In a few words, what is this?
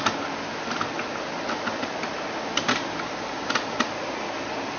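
LEGO pieces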